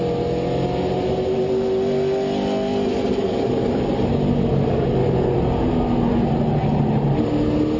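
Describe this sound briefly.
Race truck's engine at racing speed, heard from inside the cab, its pitch falling and climbing again several times as it goes through the turns and down the straights.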